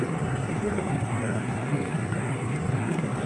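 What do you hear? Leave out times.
Diesel road-switcher locomotive's engine running steadily as it rolls slowly ahead with a string of hopper cars.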